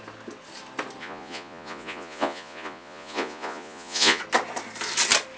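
A strip of tape being picked at and peeled off a mini fridge's door: scattered light scratches and clicks, then a louder run of crackling tearing from about three and a half to five seconds in.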